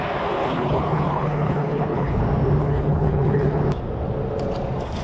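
Steady rumble and hum of vehicle traffic on the road bridge overhead, with a click about four seconds in, after which the hum is quieter.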